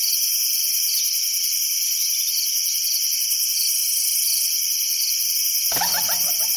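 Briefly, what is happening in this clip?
Steady high-pitched chorus of insects trilling.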